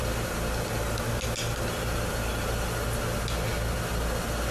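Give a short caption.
Steady low hum of room background noise.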